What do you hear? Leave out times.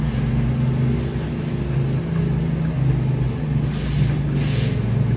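A low, steady mechanical drone with a slightly wavering pitch, like an engine running.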